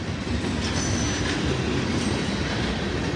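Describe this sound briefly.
Freight cars of a manifest train rolling past at speed, steel wheels running on the rails.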